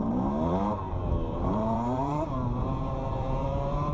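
Dirt bike engine under way, its pitch climbing and falling back twice in the first half, then running at a steadier pitch and rising again near the end.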